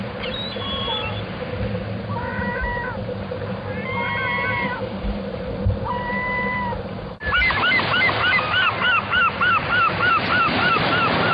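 Black scoters calling: drawn-out, plaintive whistled notes every second or two. After a brief dropout, a fast run of short, upward-flicking whistles comes at about three a second, then a couple of longer notes near the end.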